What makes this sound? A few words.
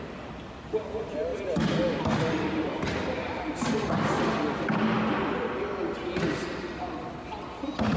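cornhole bag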